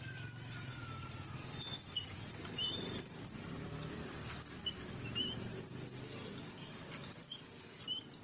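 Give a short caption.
A knife blade grinding against a large cord-driven abrasive sharpening wheel.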